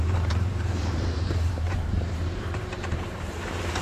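Wind rumbling steadily on a first-person camera's microphone while skiing downhill, with the hiss of skis sliding over groomed snow and a few faint clicks.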